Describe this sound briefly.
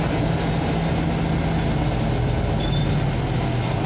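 MAZ-203 city bus heard from inside the passenger cabin while driving: a steady engine and drivetrain hum with road noise.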